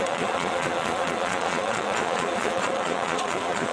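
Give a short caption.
Erco forming and flanging machine running, its ram hammering a flange into the edge of a sheet-metal panel in a fast, steady rhythm.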